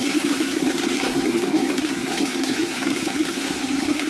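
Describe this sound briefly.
Hand-cranked beet shredder grinding apples.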